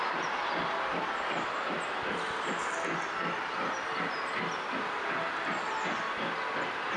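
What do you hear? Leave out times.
Steam locomotive working out of sight.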